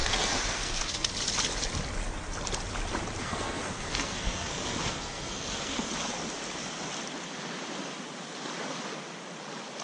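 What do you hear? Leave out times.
Wind buffeting the microphone over small waves lapping on a sandy shoreline, a steady rushing noise.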